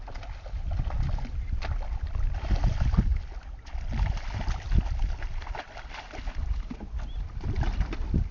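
Water splashing and churning as a hooked redfish thrashes at the surface beside the boat, with wind rumbling on the microphone.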